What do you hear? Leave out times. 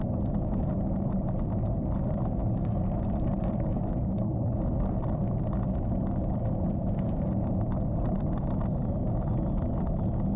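Wind rushing over the microphone of a camera on a moving bicycle, with the steady rumble of tyres rolling on hardpack gravel.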